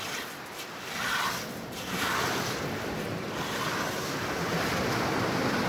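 Surf washing onto a pebble beach, swelling about a second in and again about two seconds in, with wind buffeting the microphone.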